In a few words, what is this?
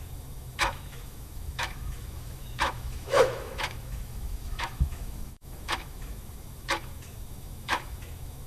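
ticking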